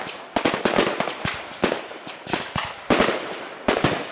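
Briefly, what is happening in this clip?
Aerial fireworks going off in quick succession, each sharp bang trailing off.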